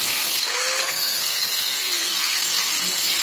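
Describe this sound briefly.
Angle grinder with a cut-off disc cutting through a bar of old spring steel, its pitch wavering as the disc is pushed into the cut.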